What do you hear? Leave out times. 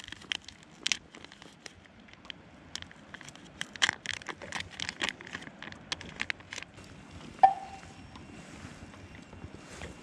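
Plastic pouch of Gulp! soft baits crinkling and crackling in the hands as it is opened and handled.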